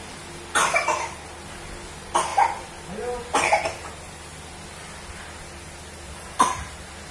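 A person coughing in short bouts, three in the first half and a single cough near the end, with a brief rising voiced sound in the middle.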